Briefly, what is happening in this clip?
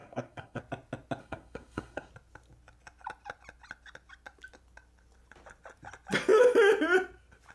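Two men laughing hard.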